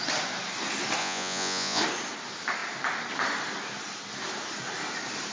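1/10-scale electric RC short-course trucks racing on a dirt track: a steady hiss of motors and tyres, with a sharp knock about two seconds in and a few short bursts of noise just after.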